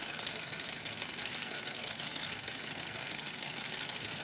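Small Stirling engine with a brass cylinder and graphite piston, heated by an alcohol burner, running at a steady speed with a fast, light mechanical ticking.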